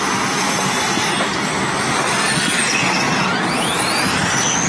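Radio-controlled car's motor whining, its pitch dropping sharply about halfway through and then climbing back up and holding high, over steady outdoor background noise.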